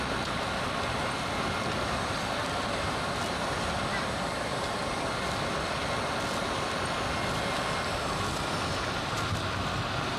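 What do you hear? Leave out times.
Steady city traffic noise.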